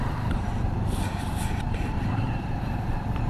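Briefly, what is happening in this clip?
Single-cylinder engine of a Bajaj Avenger 220 motorcycle running steadily at road speed, mixed with wind rumble on the microphone and the sound of other traffic passing.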